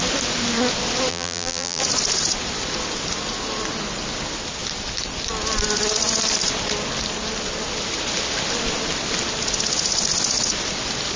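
An insect stridulating in three high buzzing bursts of about a second each, roughly four seconds apart, with scattered soft clicks of baby hedgehogs chewing their food between them.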